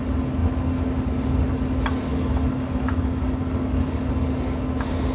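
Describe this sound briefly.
Steady low background hum with one constant tone, under sparse light clicks of a screwdriver and metal hardware being worked among the wiring inside an open amplifier chassis.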